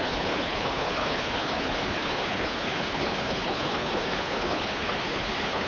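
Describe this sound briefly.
Small waterfall cascading over rocks into a stream, making a steady, even rush of falling water.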